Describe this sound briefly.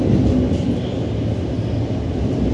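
Helsinki metro train heard from inside the carriage while running along the line: a continuous low rumble of wheels on rails and traction motors.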